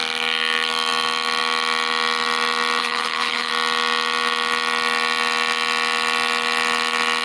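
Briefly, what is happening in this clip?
Woodworking jointer machine running with a steady pitched hum while its side-mounted spindle cutter shapes curved wooden pieces.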